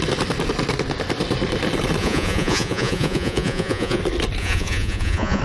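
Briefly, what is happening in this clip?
Skateboard wheels rolling over rough street pavement close to the microphone, a rapid continuous rattling clatter.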